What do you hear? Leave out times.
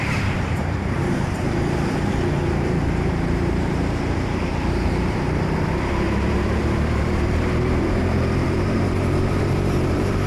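Four-stroke petrol go-kart engine running hard under throttle, loud and steady, its pitch shifting up and down as the driver opens and eases the throttle.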